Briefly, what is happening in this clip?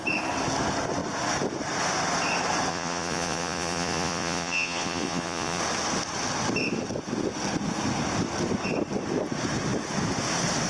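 Self-Defense Force heavy military trucks driving past one after another, engines and tyres running steadily.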